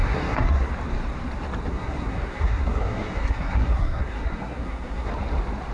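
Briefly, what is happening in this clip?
Log flume boat floating along its water channel: water lapping and splashing around the boat.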